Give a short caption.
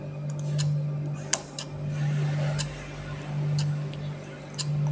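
Mechanical 24-hour segment timer switch humming low.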